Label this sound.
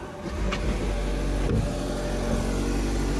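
car engine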